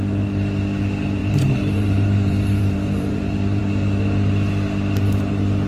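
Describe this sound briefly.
SMD hot-air rework station blowing steadily with a low hum while heating the solder on a phone's charging-port connector.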